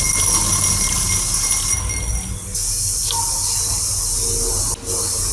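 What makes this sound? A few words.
pouring liquid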